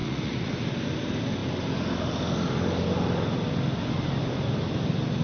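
Steady low rumble of a distant engine, slowly growing louder.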